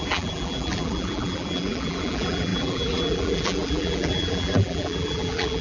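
Footsteps on a gravelly lot over a steady rumbling background with a thin high tone, then a sharp click about three-quarters of the way through as a car door is unlatched and opened.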